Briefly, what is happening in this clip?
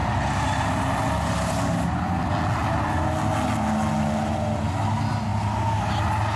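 A field of stock cars racing around a short oval, their engines running together in a steady, loud drone, with cars passing close by.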